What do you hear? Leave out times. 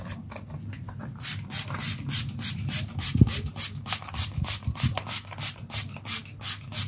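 Hand trigger sprayer on a bottle of Turtle Wax Extreme Prewash, pumped quickly over and over to mist prewash into a car's wheel arch.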